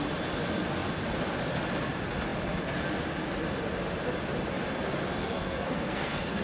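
Steady car-factory floor noise: an even rumble and hiss with no distinct knocks or tones.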